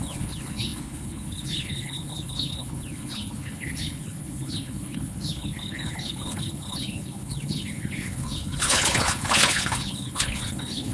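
Birds chirping again and again over a steady low rumble, with a loud splash of water lasting about a second a little after eight and a half seconds in.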